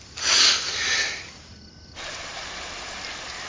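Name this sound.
ambience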